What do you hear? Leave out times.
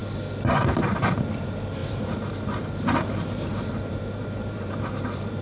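Vinyl Funko Pop figures set down and turned by hand on a desk.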